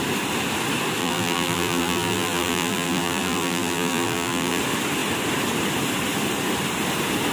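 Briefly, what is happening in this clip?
Steady rushing of canal water flowing through the concrete structure where the fish net is held.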